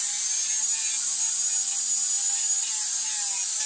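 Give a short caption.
Electric angle grinder with a sanding disc on a rubber backing pad, running steadily with a high whine as it sands down the wooden handle scales of a machete.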